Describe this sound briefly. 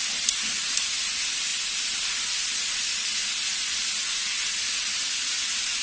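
Leatherman Surge multitool's steel parts clicking as it is handled and folded.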